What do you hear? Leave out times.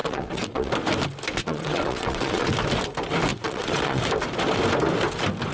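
Heavy rain beating on a car's roof and windscreen: a dense, loud patter of drops.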